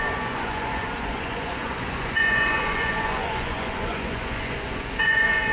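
Wako clock tower bell striking seven o'clock: the same bell tone struck twice, about three seconds apart, each stroke ringing on and fading, with the previous stroke still ringing as it begins. A steady hum of city traffic runs underneath.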